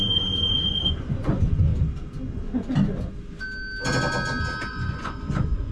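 ČKD Tatra T6A5 tram running, with a low rumble and scattered knocks. A steady high-pitched tone cuts off about a second in, and a ringing chime of several tones sounds for about two seconds starting near the four-second mark.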